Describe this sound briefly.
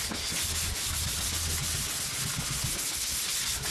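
Sandpaper on a hand sanding pad rubbing over the painted front wing and bonnet of an Audi A6 4F in steady back-and-forth strokes, scuffing off damaged clear coat.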